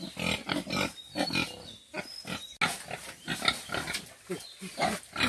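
Pigs grunting, in many short irregular grunts.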